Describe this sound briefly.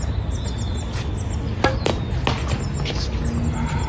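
Tennis balls struck by rackets and bouncing on a hard court: scattered sharp pops.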